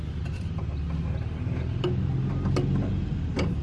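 Intake pipe being worked by hand down into a car's engine bay: several scattered clicks and light knocks as it presses against the surrounding parts, over a low steady rumble.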